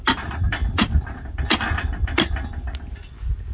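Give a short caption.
Meat cleaver chopping into a hanging sheep carcass.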